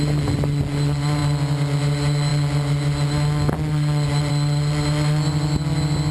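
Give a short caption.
Motor of a radio-controlled FPV model running continuously as it moves across the field, heard from the onboard camera: a steady hum that shifts slightly in pitch now and then.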